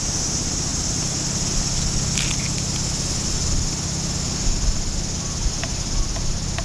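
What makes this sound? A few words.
insects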